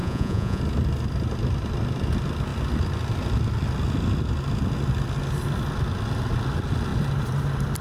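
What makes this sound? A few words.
boat engine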